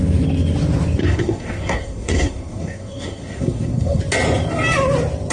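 Hand rustling through coarsely ground wet rice in a steel bowl, with a few sharp knocks and clinks of metal on metal. From about three and a half seconds in, a louder scraping as dal paste is scraped out of a mixer-grinder jar into the bowl.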